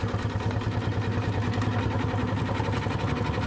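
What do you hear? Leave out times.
3-inch scale Fowler R3 showman's steam traction engine running under way with a loud, rapid, steady beat.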